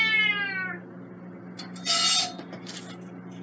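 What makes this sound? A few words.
cat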